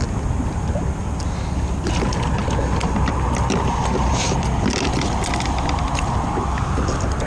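Scattered clicks and light knocks of a small tautog being handled and unhooked with pliers on a plastic kayak, the loudest about three and a half and four and a half seconds in, over a steady low rumble.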